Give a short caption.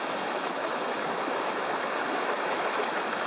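Shallow mountain creek rushing over rocks in a steady, even wash of running water.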